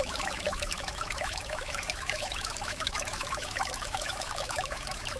Mont-Saint-Guibert, Belgique - Ornoy stream
The Ornoy stream, a very small river coming from the fields.
Mont-Saint-Guibert, Belgium, 3 June 2016, 19:40